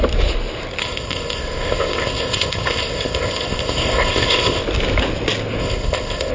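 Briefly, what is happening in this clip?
Footsteps on dirt and broken brick with clothing and gear rustling, and a few sharp knocks.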